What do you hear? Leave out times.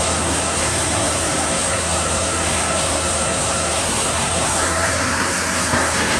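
Diesel engine of a Manitowoc 14000 crawler crane running steadily.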